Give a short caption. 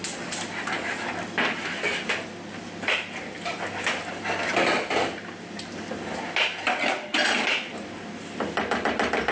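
Wooden spoon stirring chopped tomatoes in a saucepan, scraping and knocking against the pan at irregular intervals.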